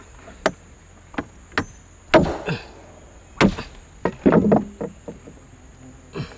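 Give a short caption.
Machete chopping at a fish's hard fin spine: a series of sharp, irregularly spaced chops.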